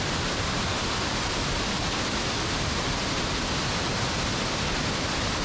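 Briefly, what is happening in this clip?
Tortum Waterfall's falling water rushing in a steady, even din with no pauses.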